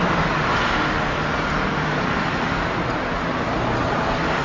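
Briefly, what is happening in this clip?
Steady city street traffic noise: vehicle engines and tyres running past, with the low hum of engines rising and falling, and passers-by talking.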